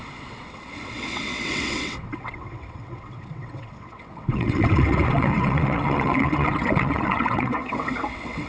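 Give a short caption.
Scuba diver breathing through a regulator underwater.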